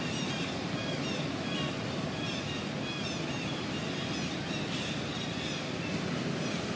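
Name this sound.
outdoor ambience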